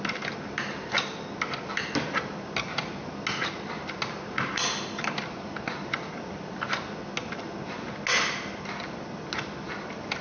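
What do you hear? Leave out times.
Irregular small clicks and taps from hands handling parts in the open underside of an HP Pavilion dv6000 laptop, with a few sharper snaps among them.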